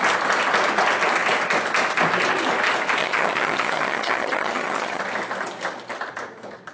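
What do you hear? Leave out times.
Audience applauding.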